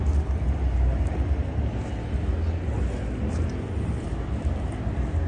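Steady low mechanical rumble of background machinery, with a noisy hiss above it.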